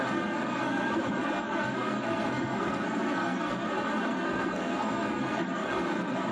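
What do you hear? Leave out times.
Tsuâ-Ing 5 hybrid rocket engine (nitrous oxide with thermoplastic fuel, about 13 kN thrust) firing on a static test stand: a loud, steady rush of exhaust noise with a set of steady tones running through it, unbroken through the burn.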